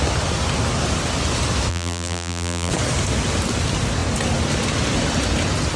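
Steady rain falling on a street and pavement: an even hiss with scattered small drop ticks.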